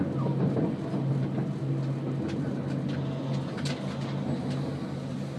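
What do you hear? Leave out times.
Cabin noise inside a JR West 287 series electric train running slowly.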